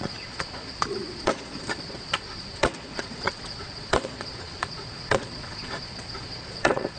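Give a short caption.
Heavy cleaver chopping through snake meat and bone onto a wooden chopping block.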